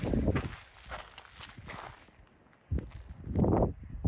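Footsteps scuffing on a gravelly dirt trail, irregular, dying away about two seconds in, with another louder cluster of scuffs near the end.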